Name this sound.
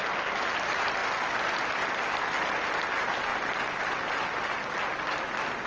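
crowd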